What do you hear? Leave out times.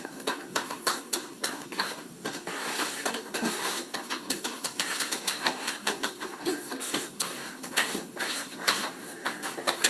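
Felt-tip marker strokes scratching and ticking on paper.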